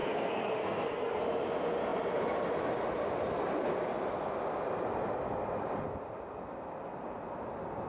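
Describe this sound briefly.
Washington Metro train pulling out of an underground station: its motor whine rises in pitch as it gathers speed, over the running noise of wheels on rail.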